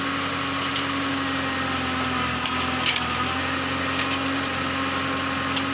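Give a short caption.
JCB 3CX backhoe loader's diesel engine running steadily under load, with scattered knocks and crunching as its bucket tips red soil into a tipper truck's steel body.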